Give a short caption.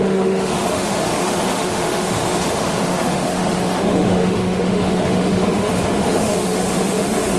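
Vintage electric mountain-railway locomotive and its train running steadily on the track, a continuous rumble of wheels on rail with a steady low hum from the drive.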